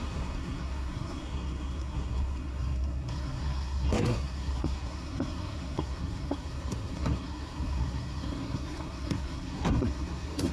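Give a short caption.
An SUV's engine running steadily.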